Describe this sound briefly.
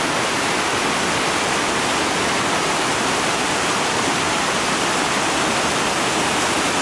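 Loud, steady roar of a big whitewater rapid, heavy river water crashing through a hole and breaking waves over boulders.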